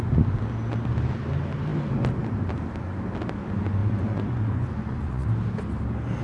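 Steady low hum of a motor vehicle engine idling, with a few faint clicks over it.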